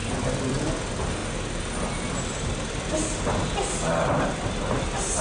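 Steady rumbling background noise, with a few short, indistinct voice or breath sounds in the second half.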